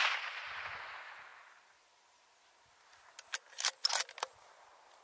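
A hunting rifle shot at the very start, its report echoing and rolling away over the hillside for about two seconds. About three and a half seconds in comes a quick run of five or six sharp clicks.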